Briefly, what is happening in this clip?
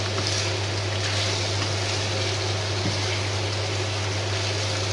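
Minced pork and beef frying in a non-stick pan: a steady sizzle, with a wooden spoon scraping and tapping the pan a few times as it is stirred, over a steady low hum.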